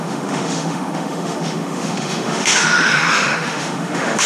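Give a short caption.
Combat lightsaber duel: a steady electric hum with whooshing swings and frequent sharp clashes as the two blades strike each other, echoing off bare concrete walls.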